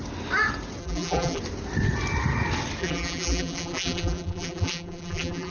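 Chickens clucking in the background, with a short rising call about half a second in and a sharp click about four seconds in.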